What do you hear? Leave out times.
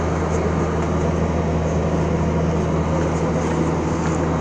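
A steady low electrical hum.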